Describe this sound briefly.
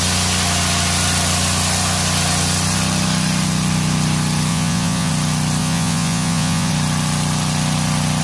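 Engine of a homemade Lucas Mill-style swing-blade sawmill running steadily while its circular blade rips a log, with a constant hiss of cutting.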